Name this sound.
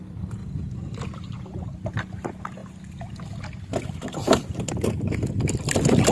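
water splashing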